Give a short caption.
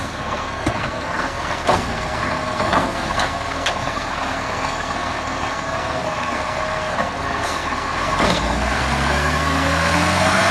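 Iveco side-loader garbage truck running while its automated lifter arm picks up and empties a wheelie bin.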